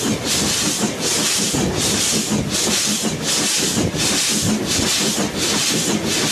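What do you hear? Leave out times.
Steam locomotive working, a steady hiss with evenly spaced exhaust beats.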